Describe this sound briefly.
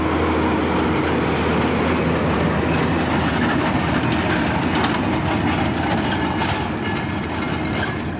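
Fendt 818 tractor's diesel engine running under load while pulling a Claas Quadrant 2200 large square baler, with the baler's mechanism clattering.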